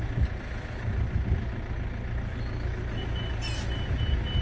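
A vehicle engine runs steadily while a reversing alarm starts beeping fast and evenly about three seconds in. A thud comes early on and a short hiss comes near the middle of the beeping.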